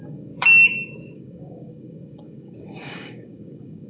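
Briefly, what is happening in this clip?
SkyRC IMAX B6 V2 charger's buzzer giving short high beeps as its Enter button is pressed to save a charge program to memory.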